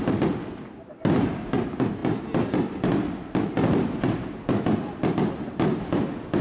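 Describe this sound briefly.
Aerial fireworks display.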